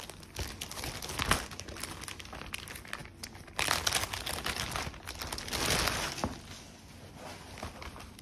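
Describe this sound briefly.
Clear plastic packaging bag crinkling as it is pulled off and handled.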